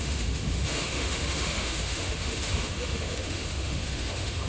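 Car driving through heavy rain, heard from inside the cabin: a steady low road and engine rumble under a loud hiss of rain and spray on the windshield, the hiss growing louder about a second in.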